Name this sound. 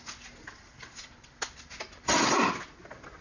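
impact wrench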